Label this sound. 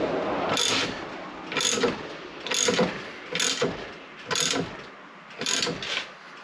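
ratchet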